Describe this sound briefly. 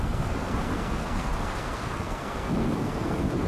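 Thunder rolling over steady heavy rain.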